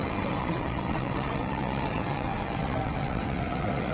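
Steady low rumble of downtown traffic, with no distinct event standing out.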